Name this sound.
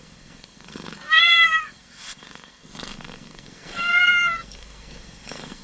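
cat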